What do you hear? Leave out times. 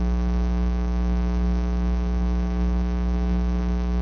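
Loud, steady electrical mains hum and buzz with many overtones, unchanging throughout, the kind a sound system or recording feed picks up.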